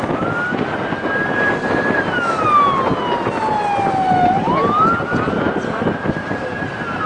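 A wailing emergency siren: the pitch climbs quickly, holds high for a moment, then slides slowly down, about every five seconds, over a steady rushing background noise.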